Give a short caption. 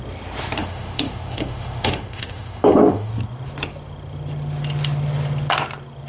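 Small metal distributor parts clicking and clinking as they are handled on a workbench.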